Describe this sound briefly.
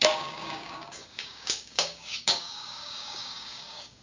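Fingerboard wheels rolling on concrete and stone, with sharp clacks of the small deck popping and landing.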